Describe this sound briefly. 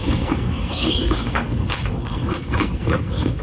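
Close-miked eating sounds of a person chewing mouthfuls of sisig and fried rice eaten by hand: wet chewing with frequent sharp clicks, lip smacks and crunches.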